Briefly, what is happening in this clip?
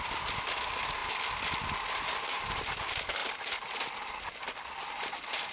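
Toy radio-controlled car's small electric motor whining steadily, with its plastic wheels and gears clicking and rattling over the ground.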